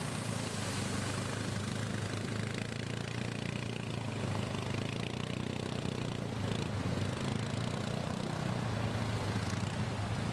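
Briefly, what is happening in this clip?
ATV engine running steadily under load, mixed with rushing, splashing water as the quad fords a shallow river.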